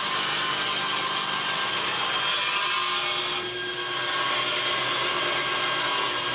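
Table saw running and cutting through a hardwood butcher-block slab, steady and loud, with a brief dip a little before halfway through before the cutting noise comes back.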